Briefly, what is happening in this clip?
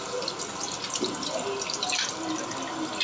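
Tap water running into a stainless steel sink as a whole raw chicken is rinsed and rubbed by hand under the stream, with irregular splashes.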